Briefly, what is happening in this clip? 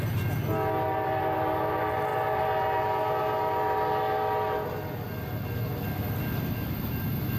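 Norfolk Southern locomotive's air horn sounding its chord as the train approaches.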